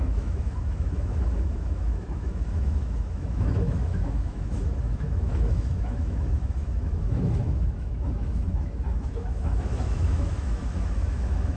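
Caltrain passenger train under way, heard from aboard: a steady low rumble of wheels running on the rails.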